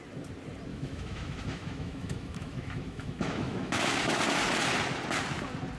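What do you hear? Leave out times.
Firecrackers popping: scattered single pops.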